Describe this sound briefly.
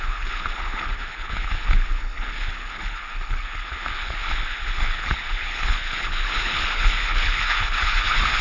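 Skis sliding and carving on packed snow: a steady swishing hiss, with now and then a sharp knock.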